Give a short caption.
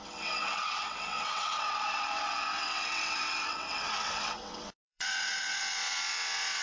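Electric bench grinders grinding a leaf-spring steel knife blank: a steady motor whine under the harsh rasp of steel on the abrasive wheel, dipping briefly when the piece is lifted off.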